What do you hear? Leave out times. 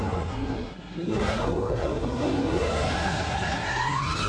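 GEPRC Mark5 FPV quadcopter's brushless motors whining, the pitch rising and falling with throttle, over a low rush of wind.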